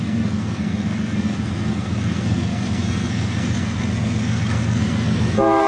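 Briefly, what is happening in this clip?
Norfolk Southern GE ES40DC diesel locomotive sounding its multi-tone horn for a grade crossing.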